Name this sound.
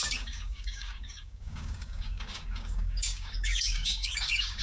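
quail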